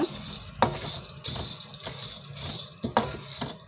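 Chana dal (split chickpeas) being roasted and stirred on a flat griddle: a steady sizzle with the grains scraping over the pan, and a few sharp knocks of the stirring tool against the pan.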